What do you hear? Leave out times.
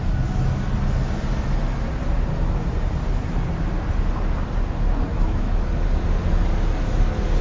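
Steady road traffic noise from cars passing on a busy city street.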